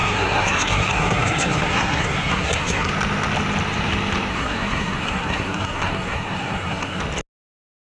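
Model railway train running along the track, heard close up from a small camera riding on the layout: a steady rumble with a low motor hum and light clicking. It cuts off abruptly about a second before the end.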